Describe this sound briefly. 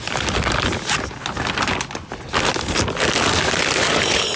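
Clear plastic bag crinkling and rustling continuously as a bike rack is pulled out of it.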